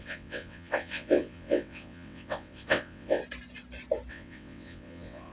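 Badger-hair shaving brush working shaving-soap lather on a stubbly face: faint, irregular short strokes, roughly two a second.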